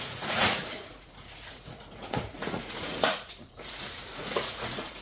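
Plastic shopping bags and food packaging rustling and crinkling as groceries are handled and unpacked, with a few sharper crackles.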